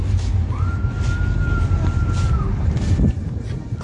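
Wind buffeting the microphone in a low rumble, with a thin steady high tone for about two seconds in the middle. A single sharp thump about three seconds in, after which the wind rumble drops away.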